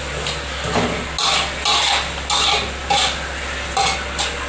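Metal spatula scraping and clacking against a steel wok as spice paste is stir-fried. There are about six irregular strokes, beginning about one and a half seconds in.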